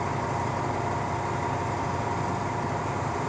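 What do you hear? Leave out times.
Diesel locomotive of a standing passenger train idling steadily, with a constant whine over its low rumble.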